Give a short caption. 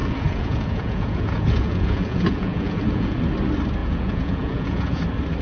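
A vehicle driving along a road, heard from on board.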